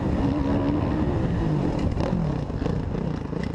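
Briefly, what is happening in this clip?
Kawasaki KX450F's single-cylinder four-stroke engine under hard riding on a motocross track, its pitch rising and falling over and over as the throttle is opened and closed through the gears.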